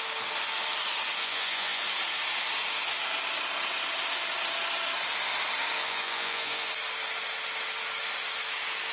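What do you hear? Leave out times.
Festool Domino joiner motor spinning up and running steadily with its dust extractor while plunge-cutting mortises into solid oak.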